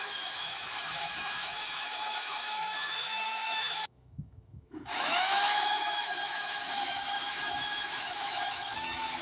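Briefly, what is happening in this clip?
Electric pole saw running as it cuts into a tree limb.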